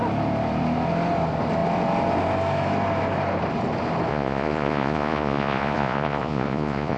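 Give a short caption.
UTV running along a dirt track, a steady engine-and-road din with wind noise on the microphone.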